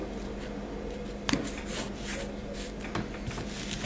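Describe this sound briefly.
Sticker sheets and glossy paper stickers being handled and peeled.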